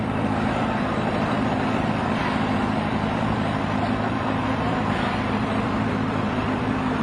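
Farm tractor engine running steadily under heavy load, dragging a weight-transfer sled down a pulling track. Its note holds at one even pitch throughout.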